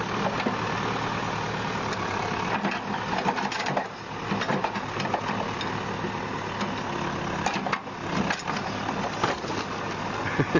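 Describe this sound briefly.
Case 580 CK backhoe's engine running steadily while its bucket crunches into a wrecked van's body. There are many irregular cracks and bangs of metal and glass giving way.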